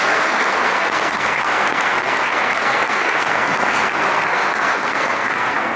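Congregation applauding, steadily for about six seconds and then dying away near the end.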